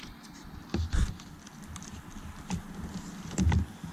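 Hands fumbling at a plastic electrical connector beneath a motorcycle's fuel tank: light clicks and rustling, with two louder knocks, about a second in and near the end.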